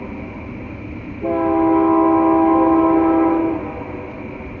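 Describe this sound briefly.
Nathan K3LA five-chime air horn on Union Pacific 6663, a GE AC4400CW locomotive, sounding a multi-tone chord in long blasts over the low rumble of the approaching train.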